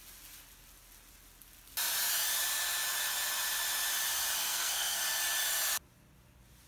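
Hair dryer blowing, a loud steady rush of air with a faint steady tone in it, switched on about one and a half seconds in and cut off abruptly about four seconds later.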